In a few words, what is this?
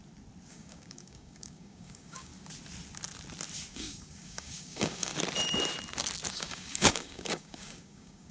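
pebbles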